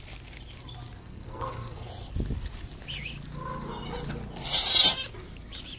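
Hungry stray cats meowing, several separate cries scattered through, some high-pitched and some lower. About four and a half seconds in there is a short, loud burst of noise.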